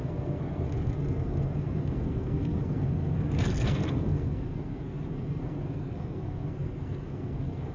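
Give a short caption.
Car driving on city streets.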